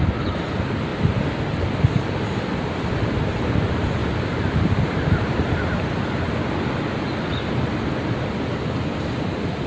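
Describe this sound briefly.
Steady outdoor hiss of open-air background noise.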